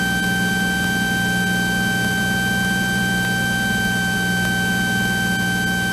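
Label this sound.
aircraft engine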